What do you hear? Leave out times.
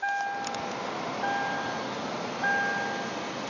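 A few clicks and rattles.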